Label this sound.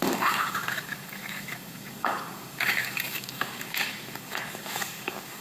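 plastic egg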